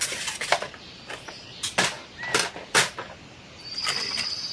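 Clear plastic packaging bag crinkling and crackling as it is handled, with several sharp crackles. Near the end a thin high steady tone sounds for about a second.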